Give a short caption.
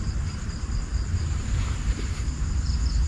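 Night crickets chirring steadily in high, pulsing tones, over a continuous low rumble.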